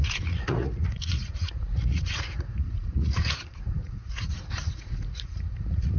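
Knife cutting through a deer's neck ligaments and spinal cord to free the head from the spine: irregular crackles, scrapes and sharp clicks over a low rumble.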